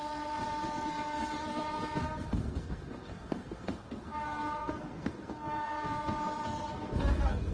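Narrow-gauge train's locomotive horn sounding three times: one long blast of about three seconds, a short blast, then a slightly longer one. After that the train's low running rumble, with clicking from the wheels on the rails, grows louder.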